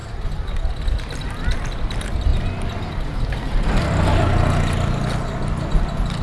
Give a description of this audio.
took a pedal rickshaw just for this recording on a busy street in varanasi - march 2008